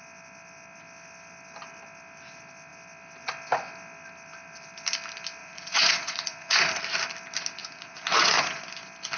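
Crinkling, ripping bursts of a hockey card pack's wrapper being torn open and handled. The bursts come in quick irregular clusters starting about three and a half seconds in, over a faint steady electrical hum.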